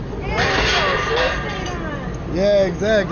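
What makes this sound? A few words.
clunks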